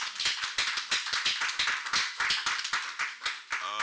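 Audience applauding, many hands clapping; the clapping stops near the end.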